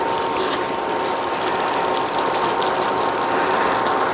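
Pan of chili cooking on a portable cooktop: a steady hiss with a faint steady tone and a few light clicks.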